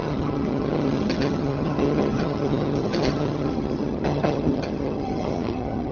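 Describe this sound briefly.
Isumi 350 diesel railcar running on the line.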